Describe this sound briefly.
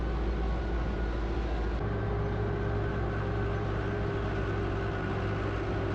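Tractor engine running steadily under load while driving a mower, with a steady machine whine over the engine drone, heard from inside the cab. The pitch shifts slightly at a few points.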